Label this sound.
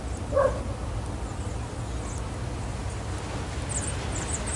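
dog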